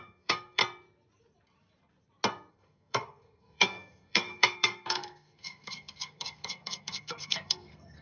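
Hammer blows on steel, each strike ringing with a metallic tone: five quick blows, a pause, then a few slower blows and a run of quicker, lighter taps.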